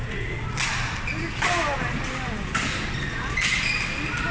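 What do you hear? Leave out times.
Badminton rally.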